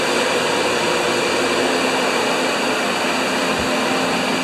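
Steady fan-like running noise: an even hiss with a faint hum that does not change.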